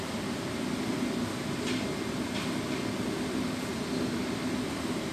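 Steady low rumble of background noise, with two faint clicks about one and a half seconds in.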